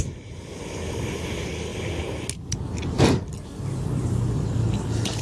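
Wind rumbling on the microphone, with a few short knocks and clicks from handling.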